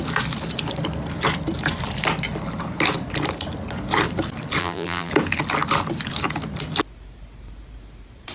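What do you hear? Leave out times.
Hand squishing clear slime mixed with small beads, a dense crackle of wet clicks and crunches.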